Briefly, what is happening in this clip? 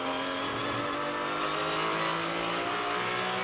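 Porsche 981 GT4R race car's flat-six engine at high revs, heard from inside the car.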